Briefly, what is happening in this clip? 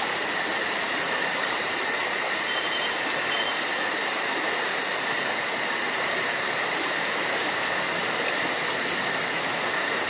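Steady insect chorus with a fast, even high pulsing that holds unchanged throughout.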